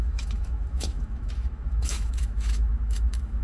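Ferro rod struck repeatedly against a knife, the rod drawn back along the blade to throw sparks onto tinder: a series of short, sharp scrapes, the strongest about a second and two seconds in, over a steady low rumble.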